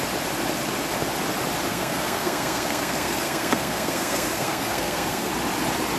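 Muddy storm runoff from heavy rain rushing and churning down an eroded dirt street, spilling over a washed-out ledge in a steady, unbroken rush of water.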